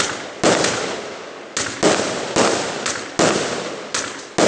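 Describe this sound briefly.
Fireworks firing a long series of aerial shots, each a sharp bang that echoes away.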